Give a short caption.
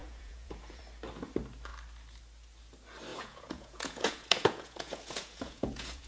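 Plastic shrink-wrap being torn off a sealed trading-card box and crinkled in the hands.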